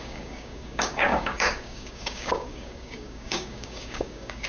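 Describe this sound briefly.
Tarot cards being dealt one at a time onto a wooden tabletop.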